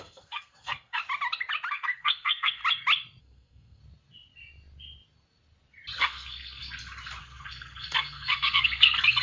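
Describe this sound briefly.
Caged merbah belukar (a bulbul) singing in bursts of rapid repeated notes.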